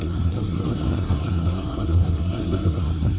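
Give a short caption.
Wind buffeting the microphone and water rushing and spraying past the hulls of a Hobie 20 catamaran sailing fast.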